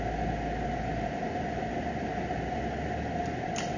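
Steady background hiss with a faint constant hum: room tone, with a brief soft high rustle near the end.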